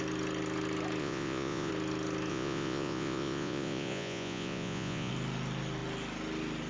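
Motor of a water tanker truck running steadily, a continuous engine drone. About three and a half seconds in, a second, lower, wavering tone joins it for a couple of seconds.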